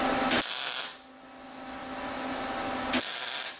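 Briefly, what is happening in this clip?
MIG welding gun laying two quick tack welds on steel square tubing.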